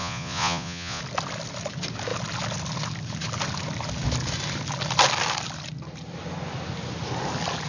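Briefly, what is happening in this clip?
Dry gritty cement crumbs pouring and crumbling into a basin of water, with water sloshing as hands work the wet grit.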